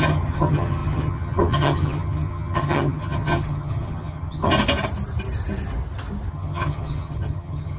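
Light knocks and scrapes as the ceramic fire ring and inner parts of a Big Green Egg kamado grill are settled into place in the firebox. Bird twittering comes in about four short, rapid high-pitched phrases.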